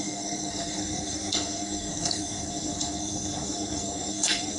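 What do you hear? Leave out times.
Eating roti and chicken curry by hand from a steel plate and bowl: soft wet squishing of food between the fingers, with four short sharp clicks.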